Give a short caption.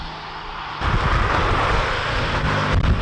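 Cars pulling away one after another. First a steady engine note from a car driving off.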